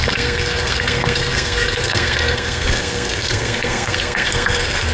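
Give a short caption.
Chopped garlic, onion, bay leaves and black pepper sizzling and crackling in hot canola oil in a wide metal wok, with scattered pops, while a wooden spatula stirs them.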